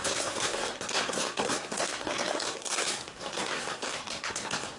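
Snack packet wrapper crinkling and crackling as it is handled and cut open with scissors: a dense, irregular run of crackles.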